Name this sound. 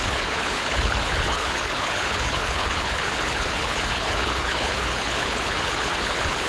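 stream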